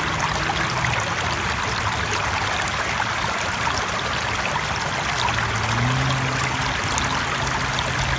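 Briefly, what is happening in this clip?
Shallow stream running over rocks in a small cascade into a pool: a steady, even rush and trickle of water.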